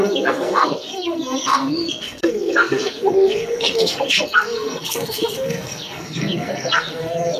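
Chickens clucking in a low, wavering voice, with many short, high, falling bird chirps throughout.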